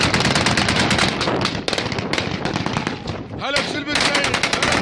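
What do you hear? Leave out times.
Sustained automatic gunfire.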